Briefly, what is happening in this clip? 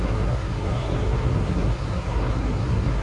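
A truck's engine and tyre noise heard from inside the cab while driving at a steady speed on a snow-covered highway: a loud, steady low drone.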